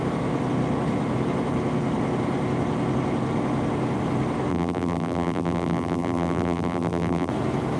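Semi truck's diesel engine running steadily at highway speed, heard from inside the cab along with a steady rush of tyre and road noise.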